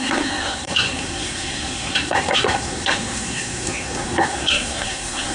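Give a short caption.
Irregular wooden knocks and clacks of rolling pins on rolling boards and flatbreads set down on a steel plate as dough is rolled out by hand, about a dozen sharp knocks spread unevenly.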